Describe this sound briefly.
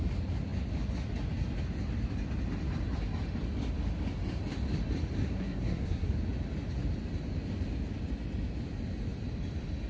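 Freight cars of a mixed manifest train, boxcars and tank cars, rolling past: a steady rumble of steel wheels on the rails.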